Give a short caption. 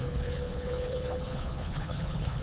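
Car cabin noise while driving on a wet highway in heavy rain: a steady low rumble of engine and tyres.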